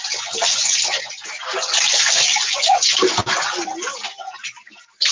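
Water being poured and splashing during a bucket-and-dipper bath, in a few separate pours; the last and loudest starts suddenly near the end.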